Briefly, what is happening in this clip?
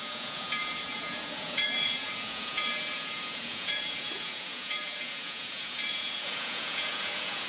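Narrow-gauge Baldwin steam locomotive No. 340 hissing steadily as steam vents from around its front cylinders while it creeps forward. Short ringing tones recur through the hiss.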